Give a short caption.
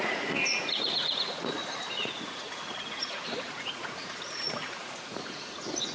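Songbirds singing in repeated short phrases and trills over faint footsteps on a wooden boardwalk.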